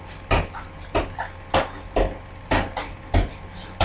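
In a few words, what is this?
soccer ball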